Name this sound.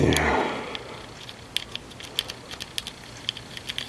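carburetor parts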